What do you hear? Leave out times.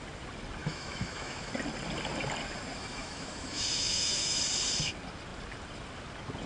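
Scuba breathing heard underwater through a diver's regulator.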